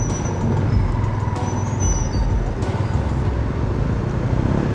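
Steady street traffic noise with a low engine rumble from vehicles around a stopped motorcycle, with a few faint high squeals.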